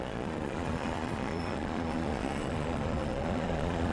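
City street traffic: a steady rumble of engines and tyres, with a vehicle's engine note rising slowly from about three seconds in as it draws near.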